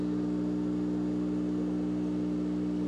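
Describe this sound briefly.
A steady electrical hum with a few faint clicks.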